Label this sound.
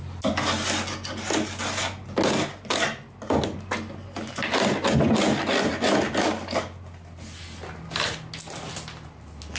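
scraper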